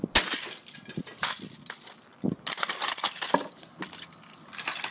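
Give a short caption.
A plastic Sony clock radio being stamped on and broken apart under a sneaker on asphalt.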